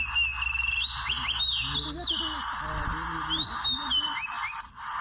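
Oriental magpie-robin singing: a varied run of clear whistled notes that rise, hold and drop, pausing briefly midway and then resuming, over a steady background hiss.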